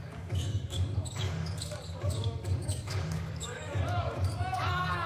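A basketball dribbled on a hardwood court, a scatter of short knocks, over a low steady hum of the arena. Voices come in near the end.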